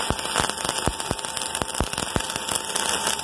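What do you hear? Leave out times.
Shielded metal arc (stick) welding on thin-gauge steel: the electrode's arc keeps up a steady crackle broken by scattered sharp pops.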